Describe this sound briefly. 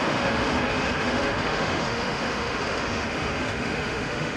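Heavy-haul tractor unit and its long multi-axle trailer carrying an oversized tank rolling slowly past, the engine and tyre noise fading gradually as it moves away.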